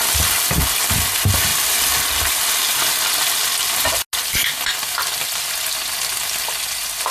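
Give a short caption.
Butter and chopped aromatics sizzling in a nonstick frying pan as a wooden spatula stirs and scrapes, with a few sharp knocks. Later, whole prawns are frying in the pan.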